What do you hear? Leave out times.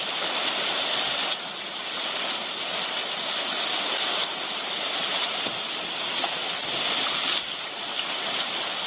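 Whitewater river rapids rushing, a loud, steady, continuous roar of churning water heard close up at water level.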